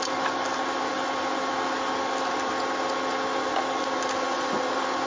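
A steady machine-like hum with a low drone, and a few faint light clicks near the start and one about four seconds in.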